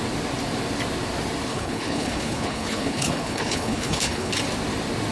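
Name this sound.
paper wrapper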